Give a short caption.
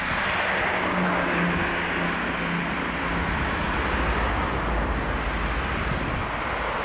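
Steady wind noise on the microphone mixed with the distant, continuous sound of a Gulfstream G550 business jet's turbofan engines on final approach.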